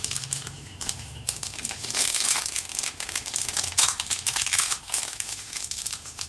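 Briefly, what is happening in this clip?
Close-up handling of a small toy: paper and thin plastic wrapping crinkling, with light clicks and taps from a small metal tin being turned over and opened.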